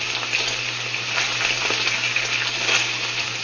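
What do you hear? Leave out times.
Steady crackling hiss with frequent small pops that swell louder a few times, over a faint steady low hum.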